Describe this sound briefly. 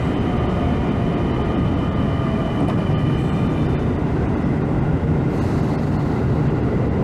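Keio 8000-series electric multiple unit pulling out of a station.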